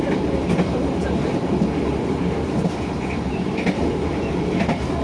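Commuter Line Dhoho passenger train running along the track, heard from the rear of its last carriage: a steady rolling rumble of steel wheels on the rails, with a few light clicks.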